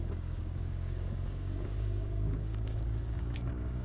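Large motorcycle's engine running steadily, heard from the pillion seat while riding, with wind and road noise over it.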